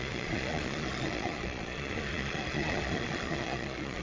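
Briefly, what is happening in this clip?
Electric-hauled passenger train passing close by: the Phelophepa medical train's coaches rolling past with a steady rumble of steel wheels on rail.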